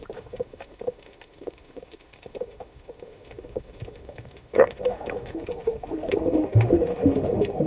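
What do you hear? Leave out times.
Muffled underwater sound picked up by a submerged camera: a constant crackle of small clicks with swells of water noise.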